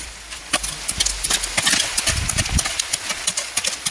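Spade digging into stony soil: repeated sharp clicks and scrapes of the blade, with a heavier thud about two and a half seconds in.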